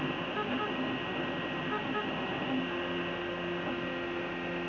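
Prusa i3 3D printer printing: its stepper motors sing in short pitched tones that change pitch every fraction of a second as the print head and bed move, over a steady hiss of cooling fans.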